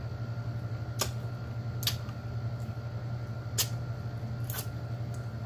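Wet lip smacks and mouth clicks from eating saucy chicken wings: about four sharp clicks spread over a few seconds, with a steady low hum underneath.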